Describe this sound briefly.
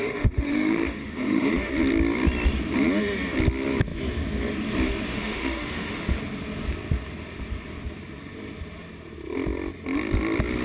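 Motocross dirt bike engine revving up and down as it is ridden hard, with its pitch rising and falling through the gears.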